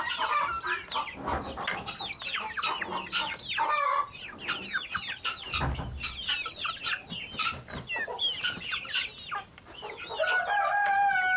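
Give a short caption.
A flock of chickens clucking and chattering without pause.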